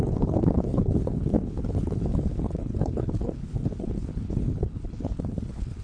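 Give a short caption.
Wind buffeting the camera microphone.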